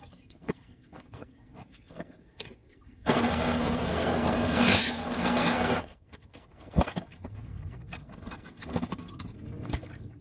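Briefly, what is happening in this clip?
Metal knocks and rattles from a steel C-clamp and workpiece being handled and clamped on a drill press table, in scattered clusters.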